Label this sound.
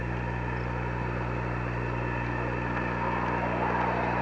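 steam locomotive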